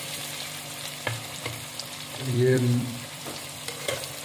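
Sliced onions sizzling as they fry in mustard oil in an aluminium pot, with a few sharp clinks of a slotted steel spoon stirring against the pot.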